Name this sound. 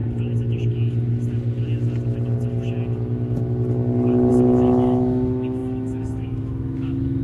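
airplane engine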